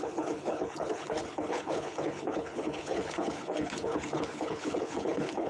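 Wooden spoon briskly stirring kefir in a plastic bowl, a fast, even run of wet slapping strokes against the bowl.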